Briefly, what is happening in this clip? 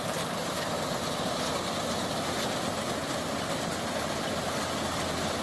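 Tractor-mounted Vikas 325 mini combine harvester running steadily while cutting and threshing wheat: the tractor engine under load together with the whir of the header and threshing drum.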